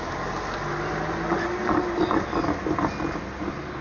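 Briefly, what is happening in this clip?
Cars driving over a level crossing with the barrier up, tyre and engine noise rising and falling.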